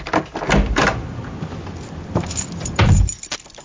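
A bunch of keys jangling among small clicks and knocks, with heavier thumps about three-quarters of a second and three seconds in.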